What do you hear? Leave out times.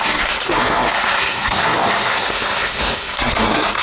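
Shotgun fired again and again in quick, uneven succession, heard from the shooter's own position: sharp blasts close together, working through a course of targets.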